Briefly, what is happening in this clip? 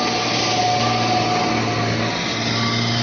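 Audi A6 C5 2.8 Quattro's V6 petrol engine pulling the car up a snowy slope under steady throttle, its note growing louder as the car drives past and holding strong.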